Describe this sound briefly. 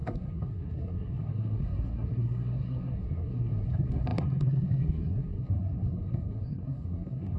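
A city bus heard from inside the cabin.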